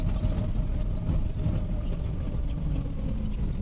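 Cabin noise inside an Iveco Crossway LE 12 bus driving at speed: a steady engine and road rumble, with a faint steady whine over it.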